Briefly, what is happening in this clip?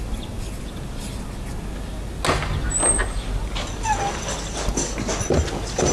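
A door opening and people coming into a small room.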